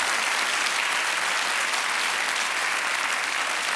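Studio audience applauding steadily, a dense even clapping with no voices over it.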